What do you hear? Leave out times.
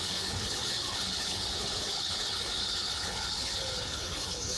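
BR Standard Class 4 steam tank locomotive pulling out of a station with its coaches: a steady hiss of steam over the rumble of the train rolling past on the rails.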